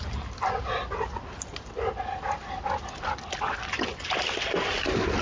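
Golden retriever panting in short, quick breaths.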